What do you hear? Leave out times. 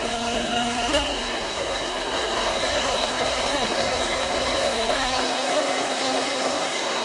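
Electric hand mixer running at a steady speed, its twin beaters whipping cream, with an even motor whine. The cream is being beaten toward stiff peaks.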